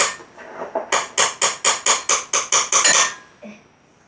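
A rapid run of about a dozen sharp clicks, roughly six a second, ending a little over three seconds in.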